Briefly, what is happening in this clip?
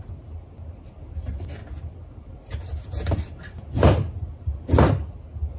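Kitchen knife knocking on a wooden cutting board as broccoli is cut up.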